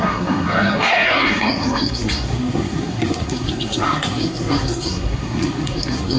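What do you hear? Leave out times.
A rooster crowing and hens clucking, with small birds chirping in short runs in between.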